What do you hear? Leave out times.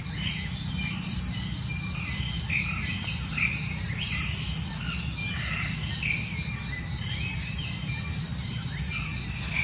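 Forest ambience: a steady high insect trill, with scattered bird chirps and a few sharper calls, over a low background rumble.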